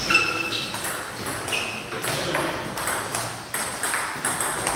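Table tennis hall sounds: scattered light clicks of balls and bats, with a few short high squeaks, one at the start, one about one and a half seconds in and one at the end.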